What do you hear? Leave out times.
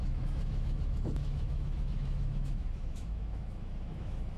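Small passenger ferry's engine droning low inside the cabin while the boat comes alongside the pier, the drone easing and rising in steps as it manoeuvres, with a few faint clicks and knocks.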